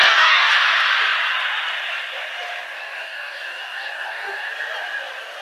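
Live audience laughing and applauding. The sound is loudest at the start and dies away over several seconds.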